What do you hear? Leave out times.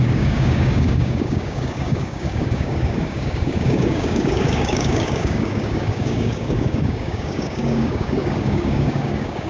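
City street traffic: engines of passing vehicles running.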